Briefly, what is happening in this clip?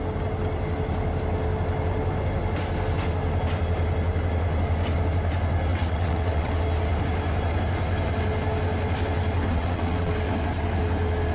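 Diesel-electric locomotive's engine running with a steady low drone as it rolls slowly past on the rails, with a thin high wheel squeal at times.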